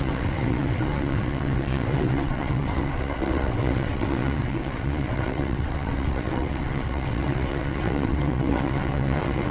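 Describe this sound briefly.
Keiyō Line electric train running at speed on elevated track: a steady, loud rumble of wheels on rails, heard from on board.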